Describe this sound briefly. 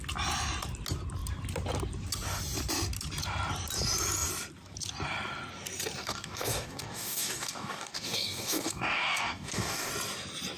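Close-miked eating sounds: noodles and chicken soup slurped from bowls, chewing, and chopsticks clicking against porcelain bowls in many short ticks.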